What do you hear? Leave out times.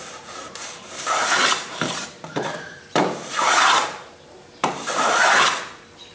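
Old Stanley No. 6 fore plane, a metal-bodied hand plane, shaving the edge of a wooden board in long strokes.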